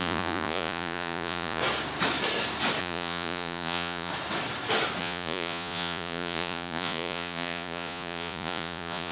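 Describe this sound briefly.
Passenger train coaches rolling past a station platform as the train pulls in, the wheels clicking over rail joints.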